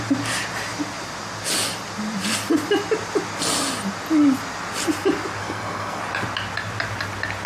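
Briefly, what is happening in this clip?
Scattered short, soft vocal sounds.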